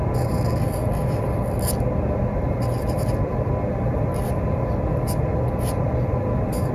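Fine-point felt-tip marker drawing short strokes on paper: faint, brief scratches at irregular intervals over a steady low room hum.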